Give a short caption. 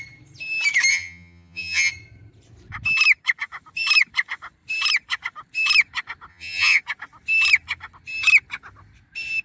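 Grey francolins calling.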